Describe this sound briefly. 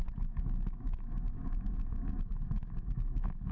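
Mountain bike ridden along a rough dirt singletrack: a steady low rumble of wind and rolling noise on the action camera's microphone, with the bike rattling over the bumpy trail in many sharp clicks and knocks.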